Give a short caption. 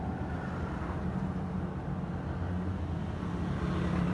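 Street traffic rumbling steadily, swelling several times as motorcycles and other small vehicles pass close by.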